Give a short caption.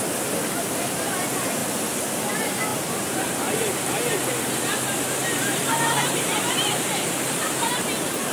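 Fast-flowing floodwater rushing through a street.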